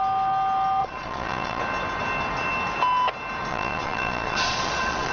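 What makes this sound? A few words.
train horn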